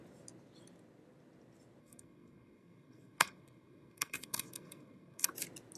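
Computer keyboard keys clicking over faint room tone: one sharp keystroke about three and a half seconds in, then two short runs of quick keystrokes.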